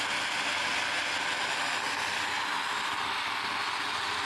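Steam hissing steadily from a homemade propane-fired monotube boiler made of coiled copper tubing, vented open to the atmosphere before it is pressurized, with a steady low rumble beneath.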